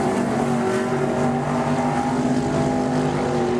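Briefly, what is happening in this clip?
Several dirt-track modified race cars' V8 engines running hard in a pack, their pitches rising and falling against one another as the cars accelerate and lift through the turns.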